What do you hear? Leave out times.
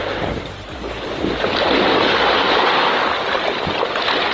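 Wind rushing over an action camera's microphone with sea water washing around a kayak. The rush dips briefly.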